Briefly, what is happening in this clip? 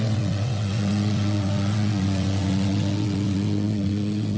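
Chevy pickup truck engine revving hard while driving through a mud pit.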